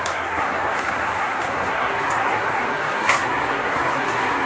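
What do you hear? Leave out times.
Steady outdoor background noise with a faint low hum, and a few light clicks and taps scattered through it.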